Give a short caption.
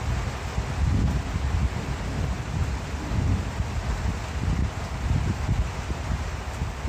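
Storm wind gusting over the microphone: a low rumble that rises and falls in uneven gusts, with a fainter hiss above it.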